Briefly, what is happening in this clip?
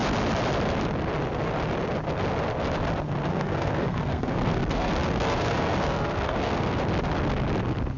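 Mazda 323F BA rally car's 1.5-litre four-cylinder engine driven hard, heard close to the front left wheel with heavy wind buffeting on the microphone and tyre noise.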